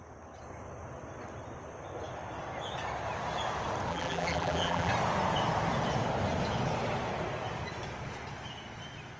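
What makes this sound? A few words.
truck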